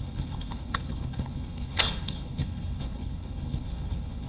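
Small plastic clicks and taps from handling a Sony Cyber-shot TX9 compact camera and its dock, with one sharp click about two seconds in, over a steady low hum.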